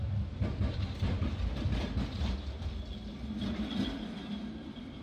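A tram passing close by, its steel wheels clattering over the rails in a run of sharp knocks over a steady low rumble.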